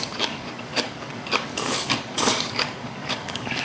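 Cold noodles (naengmyeon) being eaten: a string of short slurps and chewing noises about every half second, with light clicks of chopsticks against stainless steel bowls.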